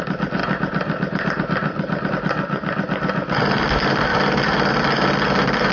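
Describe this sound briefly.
Model live-steam engine with an oscillating cylinder running steadily, a fast even beat of exhaust and mechanical clatter as it belt-drives a small pulley.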